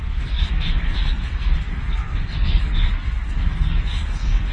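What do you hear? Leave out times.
Small birds chirping and tweeting in many short, overlapping calls, over a steady low rumble.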